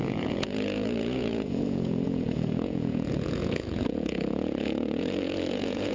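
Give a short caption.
Motocross bike engine running hard, heard close up from on board, its revs climbing and dropping again and again with throttle and gear changes.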